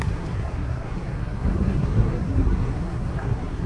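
Wind buffeting the microphone: a steady, choppy low rumble, with faint outdoor background noise behind it.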